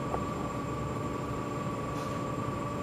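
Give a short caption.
Steady machine hum over a hiss, holding two even tones without change.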